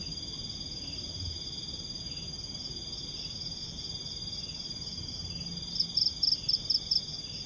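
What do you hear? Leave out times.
Night forest chorus of insects and frogs.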